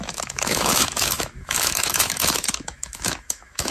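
Plastic zip-top bag crinkling as it is handled and turned in the hand, in two longer stretches of rustling from about half a second in to nearly three seconds, then lighter rustles near the end.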